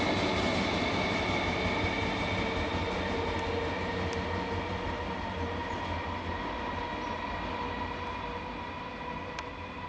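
Comeng electric suburban train pulling away, its wheels running on the rails with a steady whine of several held tones, fading steadily as it recedes.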